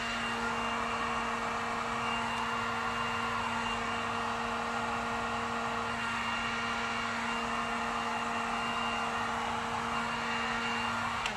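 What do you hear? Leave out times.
Electric heat gun running steadily, a constant fan hum and blowing, post-heating freshly applied vinyl wrap film.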